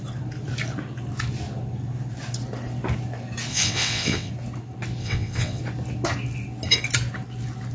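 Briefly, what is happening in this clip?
Fingers working rice and fish on a glass plate.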